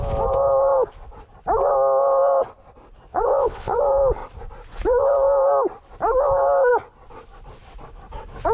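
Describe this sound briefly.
A blood-trailing hound baying a cornered whitetail buck.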